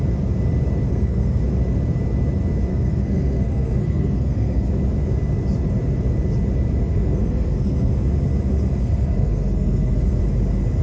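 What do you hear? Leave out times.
Cabin noise of an Embraer 175 taxiing, heard from inside: its two General Electric CF34 turbofans run steadily at taxi power as a low, even rumble, with a thin steady whine above it.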